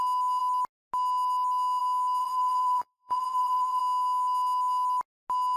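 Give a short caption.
Censor bleep.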